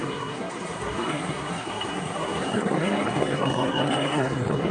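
Steady road and engine noise of a vehicle driving, with a faint thin high whistle twice in the middle.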